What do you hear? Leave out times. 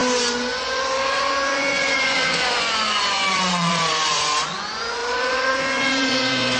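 Makita N1900B 82 mm electric power planer with its cutter drum whining at high speed as it shaves a wooden beam in repeated passes.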